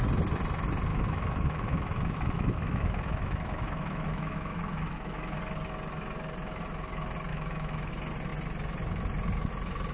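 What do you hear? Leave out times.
Mercedes-Benz Atego 1018 truck's diesel engine idling steadily, a low, even rumble with a constant hum.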